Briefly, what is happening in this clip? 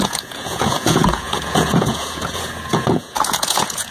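Cosmetics boxes, packets and catalogues being handled: irregular rustling of packaging with scattered taps and clicks.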